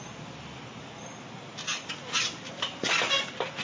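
Trampoline mat and springs thumping and squeaking under a back handspring, starting about two seconds in, with the loudest knocks and squeaks near the end.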